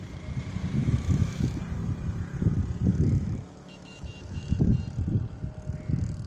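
Gusty wind buffeting the microphone in uneven low rumbles, over a steady rush of wind through trees and crops as a thunderstorm gathers. A short high-pitched chirp sounds about four seconds in.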